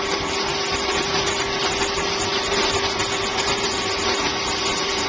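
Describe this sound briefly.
Steady hiss of a pistol-grip hose sprayer spraying water over a small dog during a bath, with a constant hum under it.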